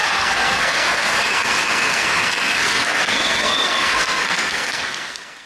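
Badminton hall audience applauding, with a few long high tones over the clapping, fading away near the end.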